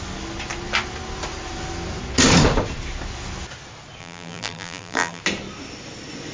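Swing-away spare-wheel carrier on the back of a Toyota LandCruiser swung shut, closing with one loud clunk about two seconds in. Near the end come two sharp clicks as the rear hatch of the SUV beside it is unlatched.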